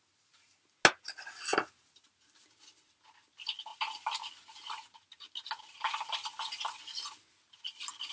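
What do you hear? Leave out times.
Wooden tongue-depressor stick stirring a casting mix in a mixing cup, scraping around the bottom and sides in irregular scratchy strokes.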